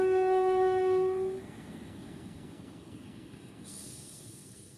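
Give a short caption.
Electric locomotive hauling a container freight train passing close by. The rumble of the train builds.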